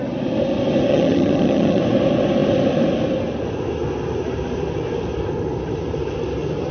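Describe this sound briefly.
Cattle mooing.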